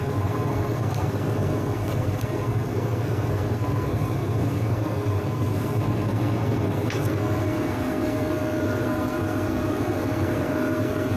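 A steady low machine hum with a faint higher whine, and a few faint clicks; one thin tone joins about two-thirds of the way in.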